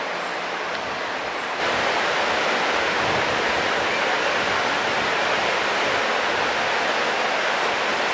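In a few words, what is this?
hiss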